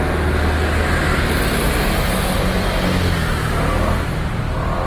From the main road to the small street, Various shops, traffic sound
New Taipei City, Taiwan, 25 July 2015, ~18:00